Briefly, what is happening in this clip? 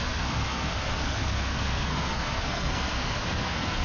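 Steinsdalsfossen waterfall rushing.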